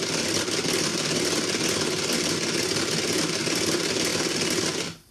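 Hand-cranked Tupperware Speedy Chef 2 beater whirring steadily as its gears spin the whisks through cream being whipped into chantilly, with a fine rapid clicking. It stops suddenly near the end.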